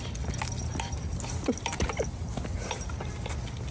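Small dogs and a person walking on a concrete sidewalk: scattered light clicks and taps of steps. One short, falling squeak about one and a half seconds in is the loudest sound, followed by a sharp click.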